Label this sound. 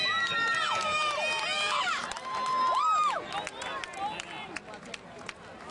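crowd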